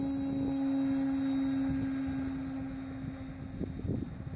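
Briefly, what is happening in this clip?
Electric motor and propeller of a 6-metre-span ASW 17 RC glider spinning up for takeoff.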